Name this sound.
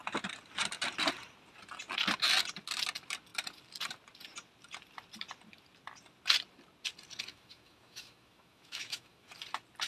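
puppies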